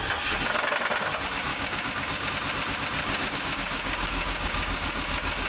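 Chrysler 2.7 L DOHC V6 running at idle just after starting, with a rapid, regular knock, several knocks a second: rod knock from a worn connecting-rod bearing.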